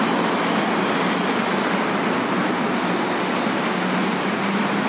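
Steady city street traffic noise from cars on a multi-lane road, an even rush with a faint low hum underneath.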